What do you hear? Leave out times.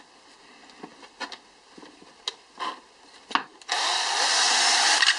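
A series of small clicks and taps while a wooden handle is fitted into a cordless drill's chuck.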